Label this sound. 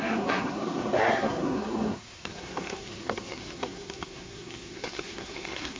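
hum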